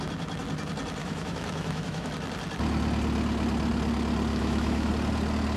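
A boat's engine running steadily with a low hum, stepping up louder and deeper about three seconds in.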